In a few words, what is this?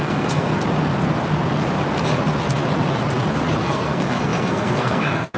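traffic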